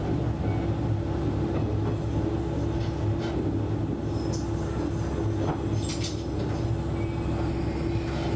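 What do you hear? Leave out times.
Diesel railcar running and slowing into a station, heard from the cab.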